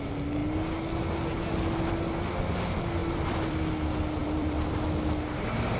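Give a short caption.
Jet boat engine driving a Hamilton water jet, running hard with its pitch rising and falling again and again as the throttle is worked up shallow river water, over a steady rush of water and wind.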